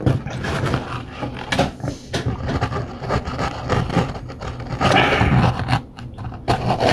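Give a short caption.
Close-up eating sounds: chewing, lip smacking and finger licking, with a fork scraping and tapping in a foam takeout container. Many short clicks and wet mouth noises.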